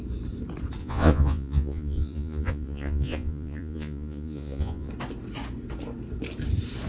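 A person biting into and chewing a spicy fried chicken sandwich up close, with irregular crunches from the crispy breading. The loudest crunch comes about one and a half seconds in.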